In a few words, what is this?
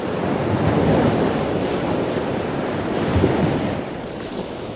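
ocean waves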